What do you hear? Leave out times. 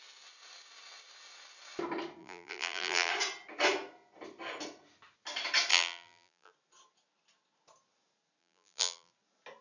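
Workshop tool sounds in short cut-together clips.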